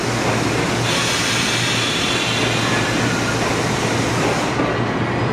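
JNR-type 115 series electric multiple unit standing at the platform just before departure, with a steady low electrical hum under general noise. A higher hiss comes in about half a second in and fades away near the end.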